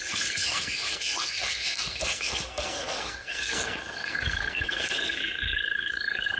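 Outdoor riverbank ambience: a steady high-pitched drone from animals runs throughout, with short bird chirps in the second half and scattered low thumps and knocks.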